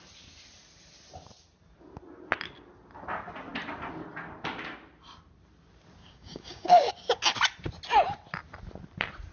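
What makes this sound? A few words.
baby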